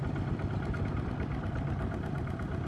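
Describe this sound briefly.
Single-cylinder diesel engines of two-wheel walking tractors hauling loaded trailers, chugging steadily as a convoy approaches.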